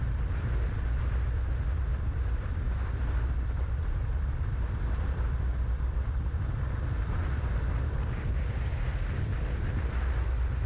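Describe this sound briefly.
Wind rushing over the microphone of a bike-mounted action camera on a road bike descending at about 60 km/h: a loud, steady rumble with a hiss over it.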